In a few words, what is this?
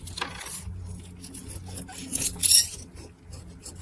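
wing nuts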